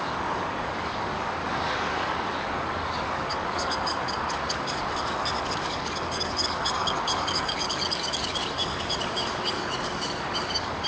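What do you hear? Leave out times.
Steady jet-engine noise from a Boeing 777 taxiing at low thrust.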